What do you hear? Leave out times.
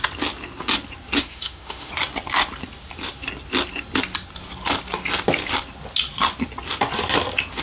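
A person chewing food close to the microphone: wet mouth noises and many small crisp crunches.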